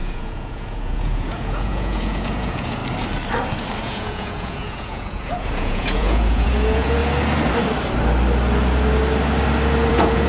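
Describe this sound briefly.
Mack LE front-loader garbage truck at work: the diesel engine revs up while the hydraulic forks lift the front bin overhead to dump it, with a rising and falling hydraulic whine.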